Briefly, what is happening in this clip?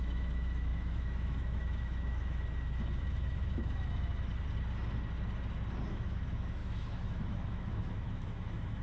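Semi truck's diesel engine running with a steady hum.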